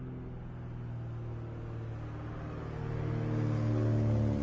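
ENYA 60 model-airplane engine on an RC PT-40 running, then revving up from about two and a half seconds in. It grows louder and higher in pitch, peaking near the end.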